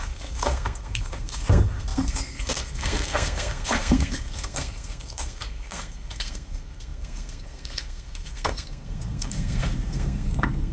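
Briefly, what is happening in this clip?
Irregular clicks, crackles and rustles of soaked wicker rods being handled and woven into wicker basketwork.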